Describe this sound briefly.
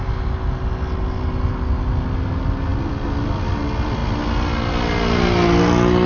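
Gasoline engine of a radio-controlled model airplane in flight: a steady drone.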